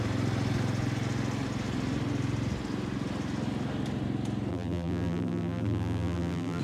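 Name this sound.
tractor engine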